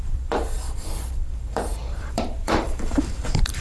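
Pen tip tapping and sliding on the glass of a Samsung touchscreen smartboard while a letter is written, with about four sharp taps spread over the few seconds. A low steady hum runs underneath.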